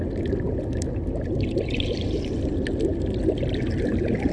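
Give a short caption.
Shallow seawater sloshing and bubbling around an underwater camera, a steady churning noise with many scattered clicks and crackles.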